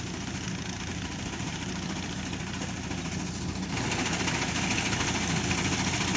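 Fiat tractor's engine running steadily while driving a front-mounted reaper cutting standing wheat. It grows louder about three and a half seconds in as the tractor comes closer.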